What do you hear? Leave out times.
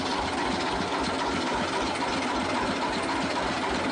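The engine of a sugarcane juice cart running steadily with an even, rapid low beat, powering the cane-crushing rollers.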